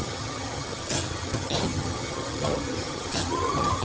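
Two sharp knocks about two seconds apart, the first a little over a second in, with a few fainter taps between them, and a brief voice sound near the end.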